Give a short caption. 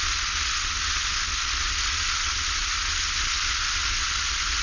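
Steady hissing cabin noise of a light single-engine airplane taxiing, heard from inside the cockpit.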